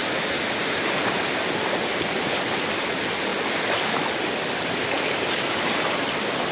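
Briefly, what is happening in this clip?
Shallow river rushing steadily over rocks and riffles.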